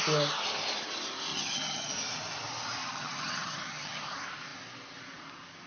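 JetCat kerosene turbine of a large-scale RC Hawker Hunter model jet coming in to land, its high whine falling steadily in pitch while the overall sound fades.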